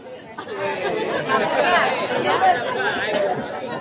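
An audience of many voices calling out answers at once in an overlapping jumble of chatter, starting about half a second in.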